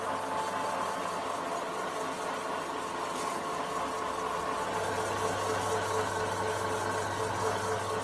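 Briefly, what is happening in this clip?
SS70 electric meat slicer running steadily with a constant motor hum and whine while slicing sheets of paper into strips.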